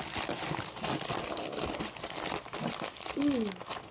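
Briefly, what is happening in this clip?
Plastic packaging crinkling as it is handled and unwrapped, with many small irregular crackles.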